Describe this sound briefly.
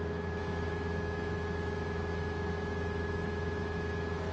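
Mini excavator's diesel engine running at a steady speed.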